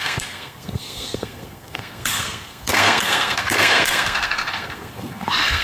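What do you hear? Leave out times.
Hammer tapping a hex key seated in the screws of a three-jaw lathe chuck's top jaws.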